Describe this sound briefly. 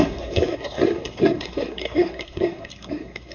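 Chewing crunchy Pom-Bear puffed potato crisps.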